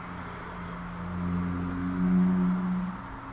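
A faint, steady low hum of a few tones that swells louder in the middle and dies down again near the end.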